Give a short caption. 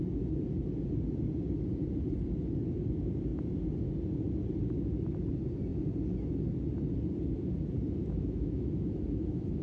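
Jet airliner cabin noise in flight: the engines and rushing airflow make a steady, even low rumble.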